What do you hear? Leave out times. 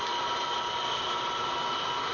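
HO scale model train running on the layout: a steady whirring with a high, level whine and a few faint clicks.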